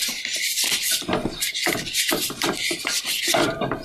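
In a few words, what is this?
propane cylinder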